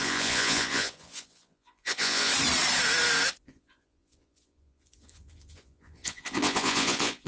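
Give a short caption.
Power-tool work.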